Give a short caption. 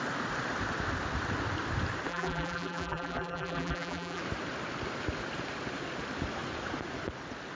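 Small stream splashing down a short cascade over rocks, a steady rush of water.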